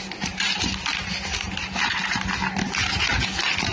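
Hands handling a white cardboard box and its inner tray: an irregular run of short crinkles, taps and scrapes of cardboard and paper as the packaging is slid open.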